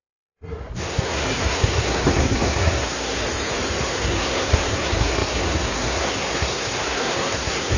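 A waterfall in full flood: a steady, heavy rush of falling water, with wind buffeting the microphone. It starts suddenly about half a second in, after silence.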